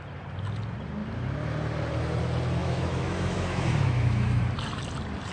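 Creek water washing around a wading angler while a hooked smallmouth bass is played in, with a low humming drone that swells and fades through the middle. Near the end the bass splashes at the surface close to the landing net.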